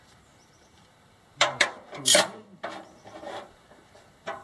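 Handling noise as a log and a metal clamp are shifted and set: a quick cluster of scrapes and clanks of wood and metal about one and a half seconds in, then a single knock near the end.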